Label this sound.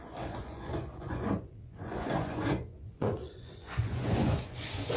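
cardboard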